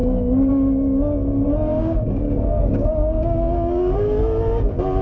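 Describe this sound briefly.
Aston Martin Vantage rally car's engine heard from inside the cabin, revving hard under full load: its pitch climbs and drops over and over through gear changes and lifts for corners, with a few short dips where the revs fall away.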